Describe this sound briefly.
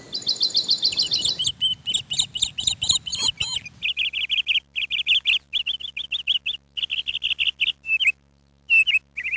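Small birds chirping in quick trilled bursts.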